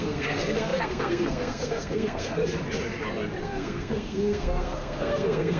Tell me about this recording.
Students waiting in a very long line, in a sandwich shop.